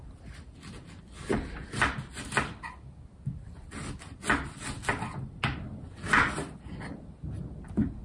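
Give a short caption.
A kitchen knife cutting through a peeled onion and onto a chopping board.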